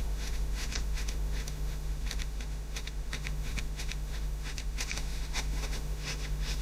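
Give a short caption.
Felting needle jabbing again and again into wool roving on a felting pad.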